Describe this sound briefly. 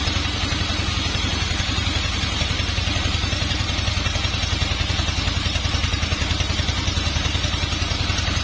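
Sawmill band saw running steadily as it cuts through a teak log: a constant machine drone with a fine, even pulse and a hiss above it.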